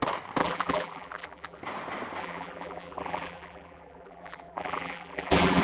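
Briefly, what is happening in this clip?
Vehicle-mounted heavy machine gun firing blank rounds through a blank-firing adapter in short, uneven bursts.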